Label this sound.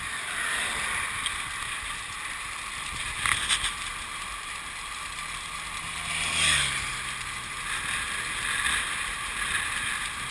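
wind noise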